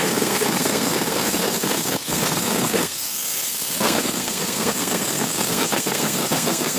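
Electric angle grinder with an abrasive disc grinding the steel of a knife blade made from a brush-cutter blade: a steady harsh hiss over a high motor whine. The grinding noise thins out briefly about two and a half seconds in and again about six and a half seconds in, while the whine goes on.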